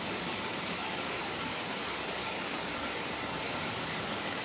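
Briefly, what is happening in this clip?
Lionel O-gauge model trains running on tubular three-rail track: a steady rumble of wheels and motors, with a faint steady whine.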